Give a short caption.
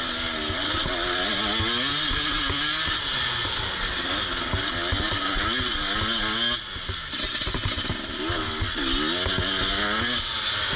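KTM EXC 250 two-stroke motocross engine being ridden hard, revving up and dropping back again and again. There is a steady rushing noise and short clattering knocks from the bike over the rough track.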